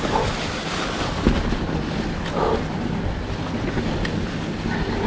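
Wind rushing over the camera microphone and tyres rolling over the trail as an electric mountain bike is ridden, with a few light knocks from the bike.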